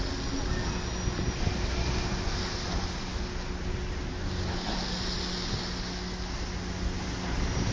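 Wind buffeting the microphone and waves washing onto rocks, over a steady low engine hum.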